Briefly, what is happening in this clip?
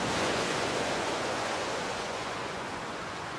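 Recorded rainstorm ambience: a steady hiss of rain that swells and ebbs.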